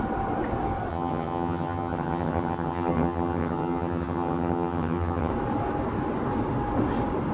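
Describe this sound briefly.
Renewed Osaka Metro 23 series subway car heard from inside while running: a steady rumble of wheels on rail under the whine of its Hitachi IGBT inverter and traction motors. The whine rises slowly in pitch as the train gathers speed.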